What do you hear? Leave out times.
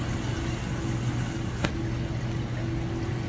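Aquarium pumps humming steadily: a low drone with a fainter, higher tone over a hiss of moving water.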